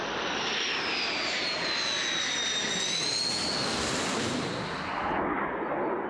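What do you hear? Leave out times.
Fighter jet passing low overhead: a loud, steady jet engine roar with a high whine that falls in pitch as the aircraft goes over.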